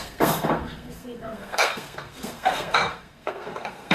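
Tableware clattering: grey ceramic plates being handled and set down and a ladle in a stainless steel soup pot, giving several sharp clinks and knocks.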